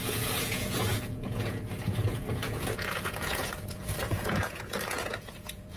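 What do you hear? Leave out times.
Plastic grocery packaging rustling and crinkling as packets are handled and pulled out of a cardboard box, with a couple of soft knocks of items against the box.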